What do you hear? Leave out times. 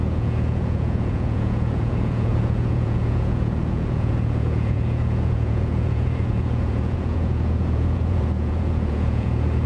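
Single-engine light aircraft's piston engine and propeller running steadily in cruise, a constant low drone with airflow noise, heard from inside the cockpit.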